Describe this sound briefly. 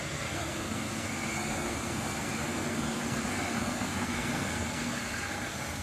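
Renfe Cercanías Civia electric commuter train running past close by, wheels rolling on the rails with a steady electric hum over the noise.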